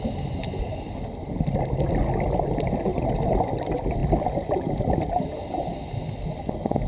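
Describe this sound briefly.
Muffled underwater rush picked up by a camera in a waterproof housing.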